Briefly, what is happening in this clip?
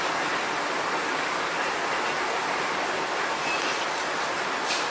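Steady hiss of background room noise.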